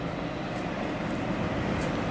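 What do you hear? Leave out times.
Class 47 diesel-electric locomotive's Sulzer twelve-cylinder engine running as it approaches hauling a passenger train, the engine and wheel rumble growing steadily louder.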